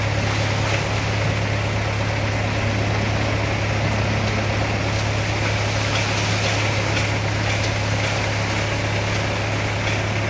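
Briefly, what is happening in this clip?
A dump truck's diesel engine runs steadily with its bed raised to tip dirt.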